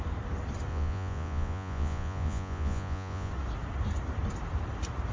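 Steady low rumbling background noise with a few faint scattered clicks.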